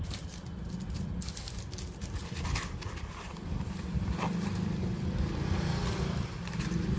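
Hand rummaging inside a padded fabric drone shoulder bag: fabric and plastic wrapping rustle, with scattered light clicks and knocks, busier and louder in the second half. A steady low rumble runs underneath.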